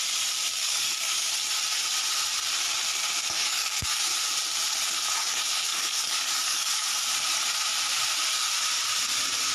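Chopped radish greens sizzling steadily in hot oil in a kadai as a metal spatula stirs them, with two light knocks of the spatula about three and a half seconds in.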